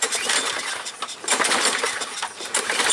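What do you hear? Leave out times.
Gas push mower being pull-started: several short pulls that sputter without catching.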